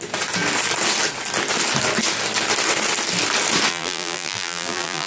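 Thin plastic mailer bags and wrapping crinkling and crackling as they are handled and unwrapped by hand, a busy run of small sharp rustles.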